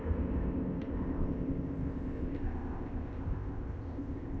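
Steady low rumble and rush of wind buffeting the microphone outdoors, with no distinct events.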